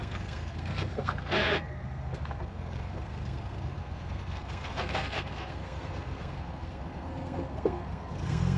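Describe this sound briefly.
1985 Toyota Pickup 4x4's engine running as the truck pulls away, its pitch rising and falling several times as it is revved and eased off, with a few sharp clicks in between.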